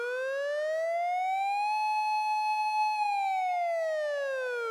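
A siren wailing: one slow rise in pitch over about two and a half seconds, a held top note for about a second, then a slow fall.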